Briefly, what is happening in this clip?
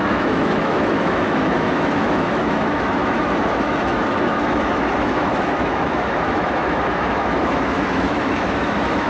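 ZSU-57-2 self-propelled anti-aircraft gun driving, heard from on top of the vehicle.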